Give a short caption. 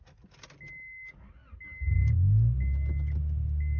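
Clicks of keys and the ignition.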